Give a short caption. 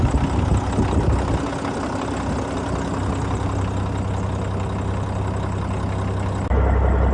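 Mack RD688S dump truck's diesel engine idling steadily.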